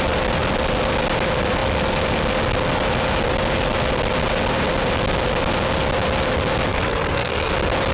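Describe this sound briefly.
Motorcycle running at steady highway speed, its engine heard under loud, continuous wind rushing over the microphone, with a steady hum running through it.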